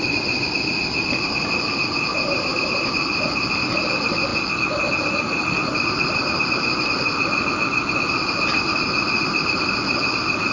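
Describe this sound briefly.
Steady high-pitched insect trill that runs on without a break.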